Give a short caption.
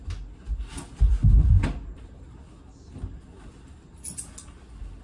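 A run of knocks and thumps with some rustling and a few sharp clicks.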